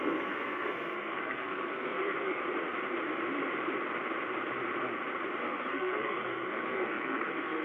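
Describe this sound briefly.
AM radio reception full of hiss and static, with faint speech from weak stations buried in it. The hiss is cut by five brief silent gaps as the receiver is stepped from one frequency to the next.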